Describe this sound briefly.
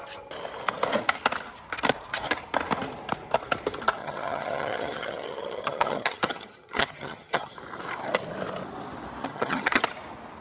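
Skateboard wheels rolling over asphalt, broken by many sharp clacks of the board popping and slapping the pavement as tricks are tried and bailed.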